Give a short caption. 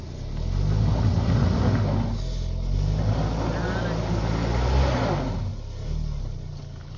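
A hatchback car's engine revving in repeated surges as it works its way out of deep mud.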